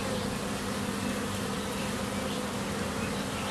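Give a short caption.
Honey bees flying around their hive entrances, a steady, even hum.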